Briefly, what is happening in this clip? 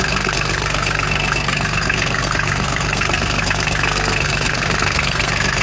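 Small inboard marine diesel engine idling steadily, an even rhythmic running sound that holds the same pace throughout.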